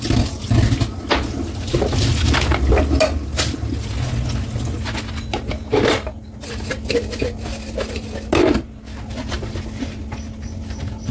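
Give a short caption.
Dishwashing at a stainless steel kitchen sink: a brush and soapy sponge scrubbing the sink bowl and a plastic blender jar, with several sharp knocks and clatters.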